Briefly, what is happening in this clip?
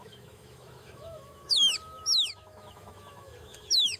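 Three-week-old Altai Bantam chick peeping.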